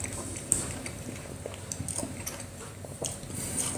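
A man chewing a spoonful of stuffed pepper with rice, close to the microphone: faint, irregular mouth sounds with small clicks, the clearest a little under half a second in.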